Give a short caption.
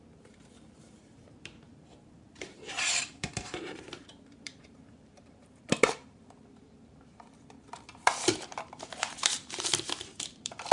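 Small hinged metal candy tins opened with sharp clicks. Plastic-wrapped gummy packets crinkle and rattle as they are shaken out onto a plastic plate.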